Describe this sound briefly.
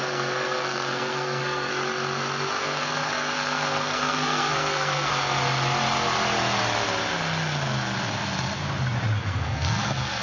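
Mini two-wheel-drive pulling truck's engine idling.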